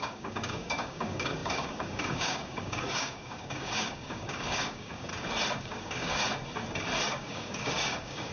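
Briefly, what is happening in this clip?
A 1796 water-powered up-and-down frame saw cutting a pine log.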